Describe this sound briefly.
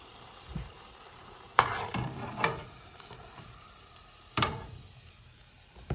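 Hot olive oil sizzling steadily around battered cauliflower deep-frying in a saucepan, with a few sharp clicks of a metal slotted spoon knocking against the pot as the pieces are lifted out.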